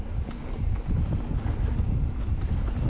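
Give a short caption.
Mountain bike riding down a trail: wind buffets the action-camera microphone over the rumble of the tyres on the ground.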